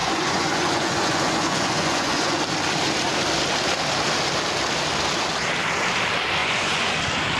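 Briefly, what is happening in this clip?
Muddy floodwater gushing out of a culvert and pouring over a perforated metal fish trap.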